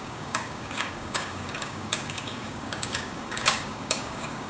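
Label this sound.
watch case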